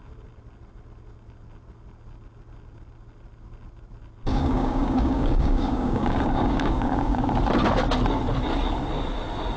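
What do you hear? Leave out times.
Dashcam audio of driving.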